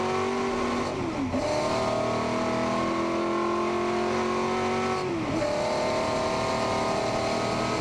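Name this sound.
race car engine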